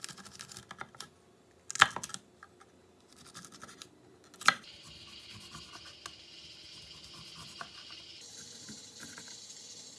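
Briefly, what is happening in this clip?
Ceramic knife chopping green chili peppers on a wooden cutting board.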